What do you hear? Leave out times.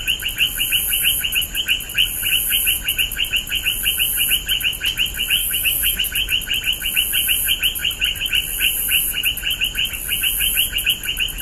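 Tropical rainforest animal chorus.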